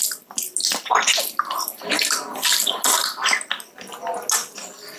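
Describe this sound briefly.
Close-up wet eating sounds: chewing and mouth smacks on a mouthful of rice and potato keema, with fingers squishing rice on the plate.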